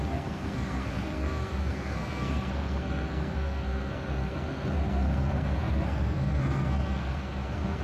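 Small handheld battery fan running close to the microphone: a steady low hum with an even hiss, a little louder from about four and a half seconds in.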